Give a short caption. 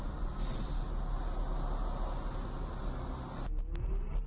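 A car driving on a wet road, heard through a dash camera: steady engine and tyre noise.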